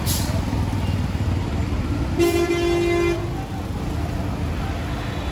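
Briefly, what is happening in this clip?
Heavy traffic in a congested street. A large vehicle's engine runs close by with a deep rumble for the first two-thirds.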